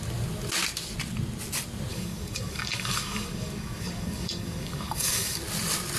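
A sharp knock about half a second in, then faint crinkling of a plastic bag of frozen chicken balls being handled on a countertop, over a low steady hum.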